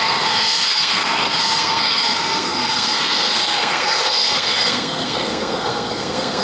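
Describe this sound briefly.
Eurofighter Typhoon's twin Eurojet EJ200 afterburning turbofans: a continuous loud jet roar with a steady high whine.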